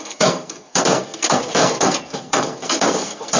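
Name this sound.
microwave oven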